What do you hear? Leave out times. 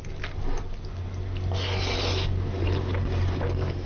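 Close-miked wet chewing and lip-smacking of a man eating mutton lung curry and rice by hand, a dense run of irregular clicks and crackles. Squishing of fingers mixing rice and gravy on a steel plate runs through it.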